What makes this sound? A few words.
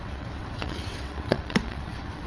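plastic handling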